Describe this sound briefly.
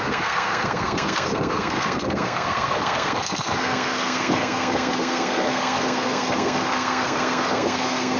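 A steady machine drone with constant hums.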